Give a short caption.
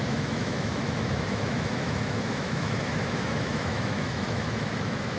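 Ocean surf breaking and washing up a sandy beach, a steady rushing with little rise and fall.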